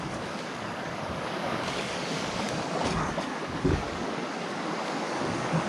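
Sea surf washing steadily against the rocks, with wind on the microphone. A few faint taps come through about the middle.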